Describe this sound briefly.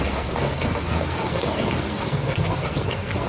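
Liquid boiling in an aluminium pot around a whole duck, a steady bubbling hiss with small crackles.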